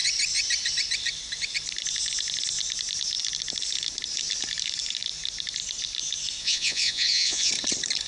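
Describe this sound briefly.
Recorded swiftlet calls: a dense, continuous, high-pitched twittering of rapid chirps. This is the lure call played in swiftlet houses to draw the birds in to roost and nest.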